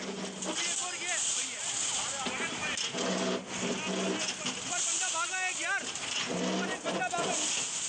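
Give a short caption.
Heavy diesel demolition machinery running: a wheel loader's engine rumbling and labouring as it pushes into rubble, with debris clattering and voices in the background.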